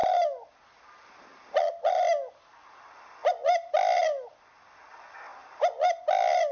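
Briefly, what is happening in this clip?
Spotted dove cooing.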